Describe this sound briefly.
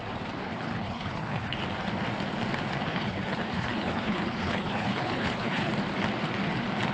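Model freight train of Hornby HAA hopper wagons running on the layout track: a steady rolling hiss of wheels on rails.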